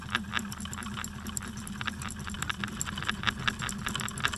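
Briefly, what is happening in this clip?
Underwater sound of a fishing lure being pulled through the water on the retrieve: water rushing, with dense, rapid clicking and rattling from the lure and its hardware. It comes in several clips that cut abruptly from one to the next, and a low steady hum runs under the first long clip.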